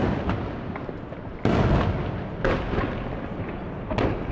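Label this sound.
fireworks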